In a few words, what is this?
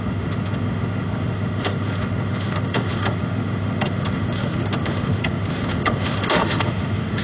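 bus engine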